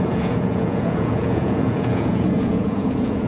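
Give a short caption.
Miniature ride-on train running along its track, a steady rumble and hum with the wheels clicking now and then on the rails.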